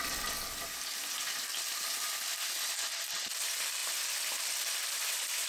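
Sliced smoked sausage frying in hot oil in a cast iron skillet: a steady sizzle, growing a little louder about halfway through.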